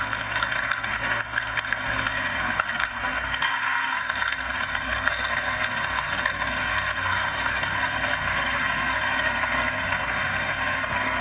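Dirt-track race car's engine running steadily at low revs, heard loud and close from an in-car camera, with no big revving.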